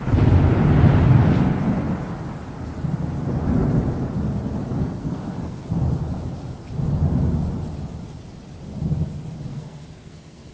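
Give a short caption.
Thunderstorm.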